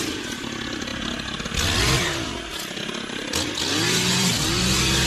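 Small gasoline engine of lawn-care equipment running, easing off twice and revving back up before running steadily.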